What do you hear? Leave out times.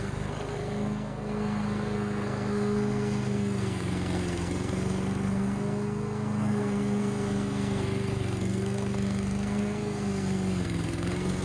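Masport Contractor walk-behind petrol lawn mower running at full throttle while cutting long, overgrown grass.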